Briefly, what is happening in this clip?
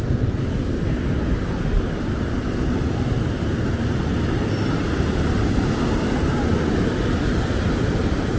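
Steady motor traffic noise.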